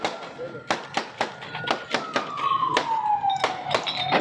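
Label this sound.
siren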